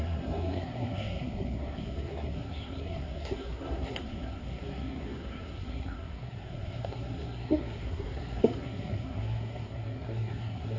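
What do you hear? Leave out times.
Steady low background hum of the room.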